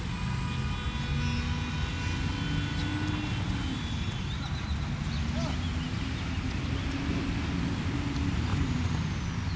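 Steady low engine rumble with a slowly wavering hum, as of distant motor traffic.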